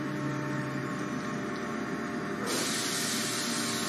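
Electric commuter train (Z5600 double-deck unit) humming while standing at a station, with several steady tones; about two-thirds of the way in, a steady hiss joins and keeps going.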